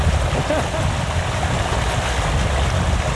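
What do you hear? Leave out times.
A small Highland burn rushing steadily over stones, with wind rumbling on the microphone.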